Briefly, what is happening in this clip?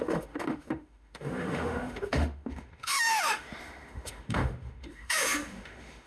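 Wooden bathroom vanity drawer being pushed shut and the cabinet door below opened.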